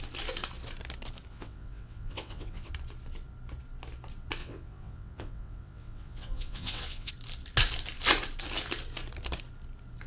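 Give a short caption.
Hockey card pack wrappers being torn open and crinkled.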